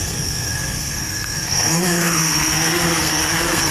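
Yuneec Typhoon H hexacopter's six electric motors and propellers start spinning up about two seconds in. They settle into a steady buzzing hum whose pitch wavers slightly.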